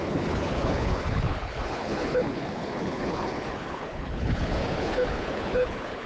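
Steady wind buffeting the microphone over beach surf. Three short, mid-pitched target beeps come from a Minelab Vanquish 540 metal detector, about two seconds in and twice near the end, as its coil sweeps the dug hole.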